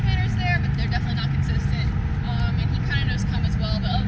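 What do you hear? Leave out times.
Outdoor ambience: a steady low rumble throughout, with birds chirping in quick, repeated calls and short pitch glides.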